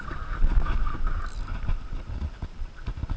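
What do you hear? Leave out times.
Shimano Stradic 8000FJ spinning reel whirring in bursts under the load of a hooked barracuda, over a low rumble and scattered knocks.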